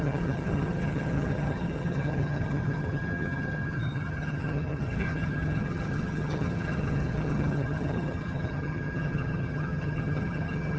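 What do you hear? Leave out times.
Steady road noise from a moving motorcycle: low wind rush over the microphone mixed with the engine's drone, with a few faint, steady high-pitched tones above it.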